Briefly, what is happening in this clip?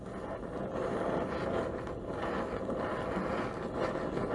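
Gas welding torch flame running with a steady hiss while silver solder is melted onto a broken stainless bolt.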